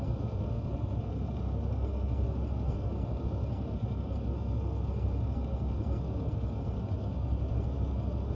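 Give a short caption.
Heavy diesel engine idling steadily: an even, low rumble that does not rev or change.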